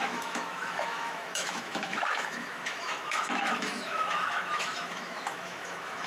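Long metal spoon stirring rice and chicken pieces through water in an aluminium pressure cooker, clinking and scraping against the pot's sides and bottom, with a few sharper knocks in the first half.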